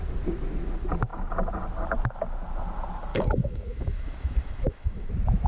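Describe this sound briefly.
Flowing stream water heard through an underwater camera housing: a muffled steady low rumble, broken by several sharp knocks and clicks.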